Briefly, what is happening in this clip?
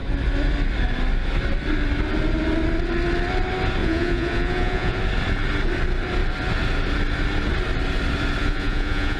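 Racing sidecar outfit's engine at full race speed, heard onboard, its pitch climbing and dropping again and again through gear changes, braking and corners. Heavy wind rush on the microphone runs under it.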